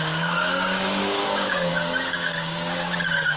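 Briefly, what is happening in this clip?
FSO Polonez rear-wheel-drive car drifting on pavement.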